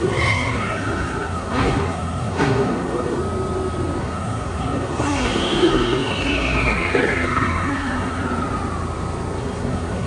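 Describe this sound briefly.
Kintetsu 21020 series Urban Liner next limited express departing an underground station: a door chime.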